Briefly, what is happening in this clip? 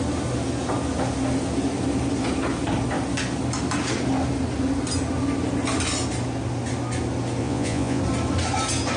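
Busy commercial kitchen: scattered clinks and clatter of metal utensils, pans and dishes over a steady low machine hum.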